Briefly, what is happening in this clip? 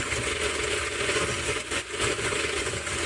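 Electric hand mixer running, its beaters whirring through chocolate cake batter in a plastic bowl.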